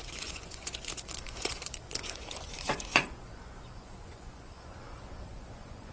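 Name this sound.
plastic bag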